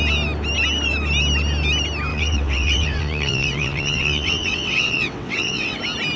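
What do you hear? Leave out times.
A large flock of gulls calling all at once: many short, high, arching cries overlapping without a break.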